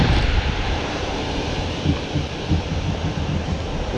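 Wind buffeting the microphone: a steady rushing noise with a heavy low rumble.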